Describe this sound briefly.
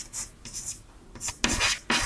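Chalk writing on a chalkboard.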